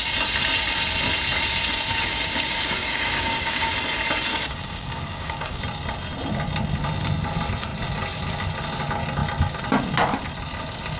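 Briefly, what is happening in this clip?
A steel kettle lid is set in place.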